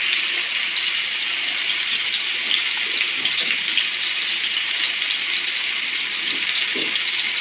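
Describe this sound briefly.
Marinated chicken tikka skewers sizzling as they fry in hot oil in a pan.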